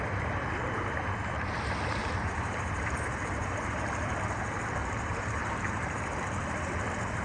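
Steady rushing of a shallow river flowing over rocks, with a low rumble underneath.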